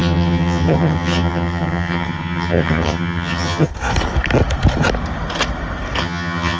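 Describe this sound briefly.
Footsteps crunching on loose gravel track ballast, in a few uneven sharp steps, over low wind rumble on the microphone.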